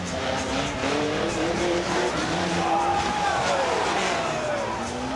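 Several banger race cars' engines revving hard as they race round the speedway oval, their pitch rising and falling as they pass.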